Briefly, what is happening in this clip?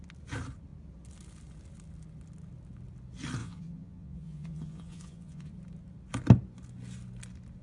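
Thick, air-bubbled slime being pressed, folded and pulled by hand in a metal bowl: squishing and tearing with a steady crackle of popping air pockets.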